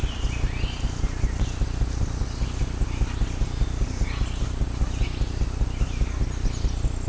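A steady low thumping at about four beats a second, with short bird chirps above it.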